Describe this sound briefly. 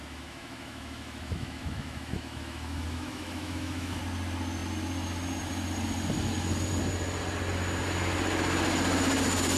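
TransPennine Express Class 185 diesel multiple unit running past, its diesel engines droning with wheel-on-rail noise.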